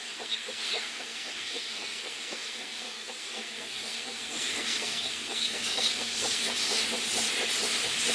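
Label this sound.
steam locomotive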